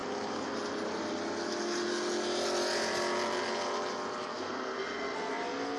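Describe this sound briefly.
A field of race cars running past one after another, many engines sounding at once. Their notes rise and fall as each car goes by.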